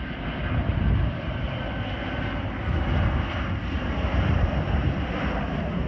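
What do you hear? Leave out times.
Boeing 737-700 on final approach passing low, its CFM56-7B turbofan engines running steadily at approach power.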